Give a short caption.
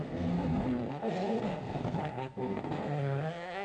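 World Rally Car turbocharged four-cylinder engines, a Citroën C4 WRC first, running at full throttle past the listener.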